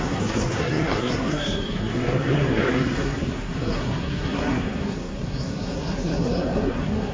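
Small birds chirping in clusters of short high notes over a steady low rumble of traffic from a nearby highway.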